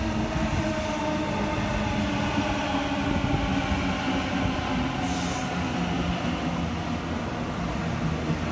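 A Sydney Tangara double-deck electric train passes close by, its wheels rumbling on the rails while the motors give a steady whine. The sound grows louder at the start as the train comes near, and a short high hiss comes about halfway through.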